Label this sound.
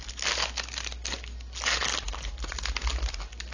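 pack wrapper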